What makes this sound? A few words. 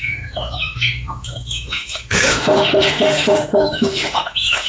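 chicken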